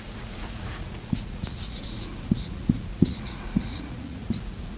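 Dry-erase marker writing on a whiteboard: faint short squeaks and taps of the tip as a word is written, from about a second in until near the end.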